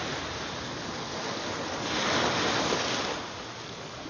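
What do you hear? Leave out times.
Ocean surf breaking on a beach.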